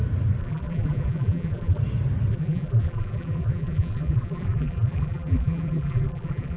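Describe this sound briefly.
Steady low rumble of an MBTA commuter rail coach running along the track, heard from inside the passenger car, with a few faint ticks.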